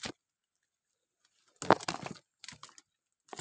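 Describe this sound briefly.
Wooden stick prodding and scraping through wet mud, dead leaves and twigs.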